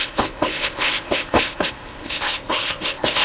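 Felt-tip marker writing on paper: faint, short scratching strokes, about three to four a second.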